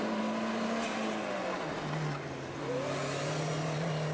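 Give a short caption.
Race cars climbing a tight mountain road one after another, their engines revving hard, rising and falling in pitch through gear shifts and corners. The sound breaks off abruptly at several cuts between cars.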